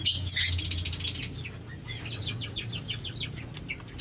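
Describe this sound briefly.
Small pet parrots chirping.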